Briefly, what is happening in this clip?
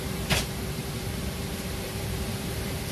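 Steady hum of a Boeing 767 cabin's air-conditioning at the gate.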